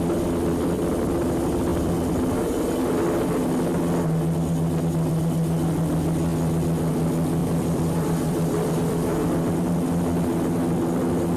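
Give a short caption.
Helicopter engine and rotor running steadily and loud, with held tones that shift in pitch a few times.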